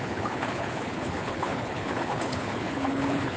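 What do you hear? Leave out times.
Light rain falling steadily, an even hiss with scattered ticks of drops.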